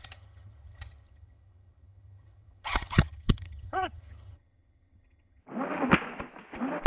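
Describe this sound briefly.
Airsoft gunfire: a quick run of sharp snapping shots.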